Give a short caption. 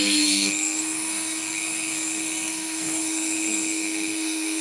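A handheld rotary tool with a small sanding bit runs with a steady whine while it grinds the guitar's new bone nut.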